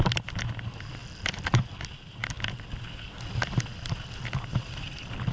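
Mountain bike rolling quickly down a rough dirt trail: wind buffeting the microphone as a constant low rumble, with the tyres running over dirt and stones and frequent sharp rattles and knocks from the bike.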